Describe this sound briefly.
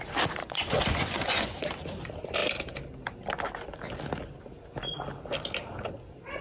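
Close-up open-mouthed chewing and lip smacking on a Whopper burger, with the paper wrapper crinkling now and then.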